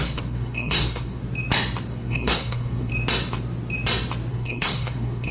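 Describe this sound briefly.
Lampert PUK U5 micro TIG pulse welder firing in rapid-fire mode: a short high beep from the machine.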